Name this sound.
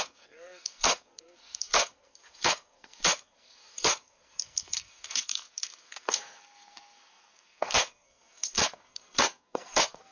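pistol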